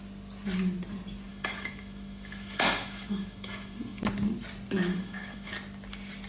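Black plastic ring-light mount parts being handled and fitted together: one sharp click about two and a half seconds in, with fainter knocks and clicks around it.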